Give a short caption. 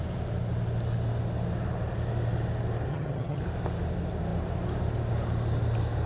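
A vessel's engine running with a steady low drone.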